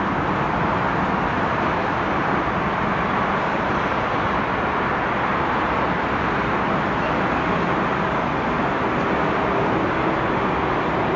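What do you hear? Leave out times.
Four-engined Airbus A380 turbofans at takeoff power during the takeoff roll and climb-out.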